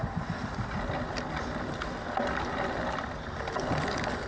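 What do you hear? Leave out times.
Wheels rolling over a modular pump track's rollers and berms and the asphalt between them, heard from a camera riding along. It is a steady rolling rattle broken by frequent sharp knocks and clicks.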